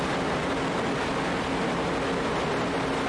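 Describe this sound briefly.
Steady drone of the ferry Dogo's engines and shipboard machinery, heard on deck in three cut-together clips: first a heavy low rumble with a steady hum.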